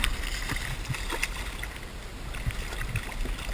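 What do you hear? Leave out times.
Water splashing and sloshing beside a kayak as a hooked striped bass thrashes at the surface.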